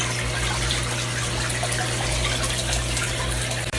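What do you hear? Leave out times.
Aquarium filter running: a steady trickle of water into the tank over a constant low hum from its pump.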